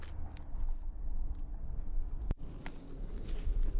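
Wind rumbling on the microphone while footsteps crunch through dry brush and twigs, with scattered small cracks and one sharp click about two and a half seconds in.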